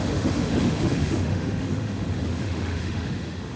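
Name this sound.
freight train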